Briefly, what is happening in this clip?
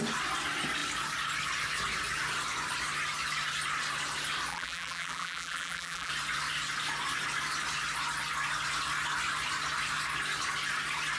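Steady hiss of running water in an aquarium.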